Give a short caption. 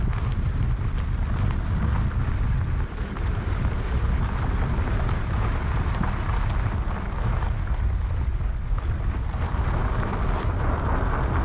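Wind buffeting the microphone of a moving electric bike, a steady low rumble, with the bike's tyres rolling over the trail.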